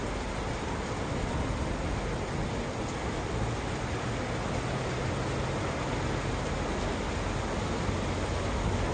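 Heavy rain pouring steadily onto a flooded street, with cars driving through the standing water; a vehicle engine hums through the middle, and an SUV pushes through the water near the end.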